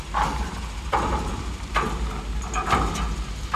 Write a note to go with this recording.
BuckyMedia, performance by Farmers Manual, Berlin, Alexanderplatz, tuned city, 03.07.2008, 16:45, people moving the bucky ball all over the place. wireless contact microphones transmit the vibrations, a dj remixes simultaneously with various soundtracks, Buckymedia is a work conceived by Farmers Manual as 80-sided, 5m diameter bucky balls, in reference to the architect and visionary Richard Buckminster Fuller. By moving these structures, the viewers can navigate through different interpretations of real and virtual spaces and time. Metaphorically speaking the big balls represent the globe, the net, and the circular communication of the web. As physical object they are a space within a space, it is an offer of a different type of architecture, one that is circular, expendable and infinite. Their meaning is created in the moment when a viewer is interacting with them - walking into and through them, standing within them, watching or even touching them.